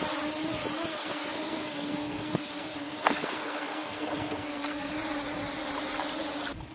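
Steady, slightly wavering hum of a quadcopter drone's propellers over wind and water hiss, with a kayak paddle stroke splashing about three seconds in; the hum and hiss drop away near the end.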